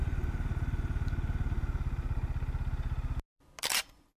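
Motorcycle engine running at low revs with an even low pulse, cutting off abruptly about three and a half seconds in; a single short, sharp sound follows half a second later.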